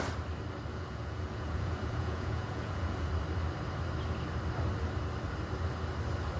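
Steady low outdoor rumble, with one brief sharp noise just after the start.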